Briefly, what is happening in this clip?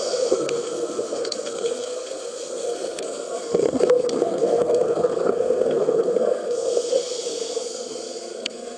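Muffled underwater sound through a camera's housing.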